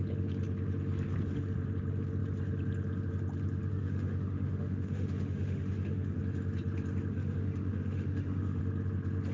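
A steady low drone from an engine or machine running at a constant speed, with a fine even pulsing and no change in pitch.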